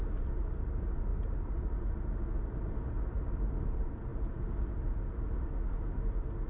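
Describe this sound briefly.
Car driving on city roads: a steady low rumble of tyre, road and engine noise, with faint ticks and clicks here and there.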